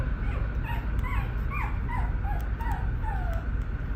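Pekingese-mix puppy whimpering: about eight short, high whines, each falling in pitch, that stop about three and a half seconds in.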